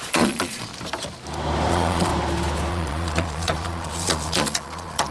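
Plastic bumper cover being pushed and snapped into place by hand: one sharp snap about a third of a second in, then several lighter clicks and knocks. A steady low hum starts about one and a half seconds in and keeps going underneath.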